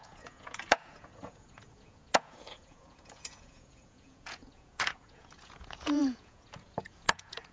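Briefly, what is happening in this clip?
Cleaver chopping through raw crab shells on a wooden board.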